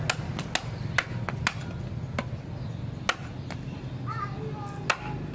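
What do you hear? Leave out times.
A handmade knife blade, forged from a tractor plough disc, chopping through a spiny green plant stalk onto a wooden block.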